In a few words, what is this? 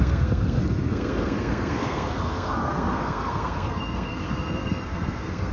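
traffic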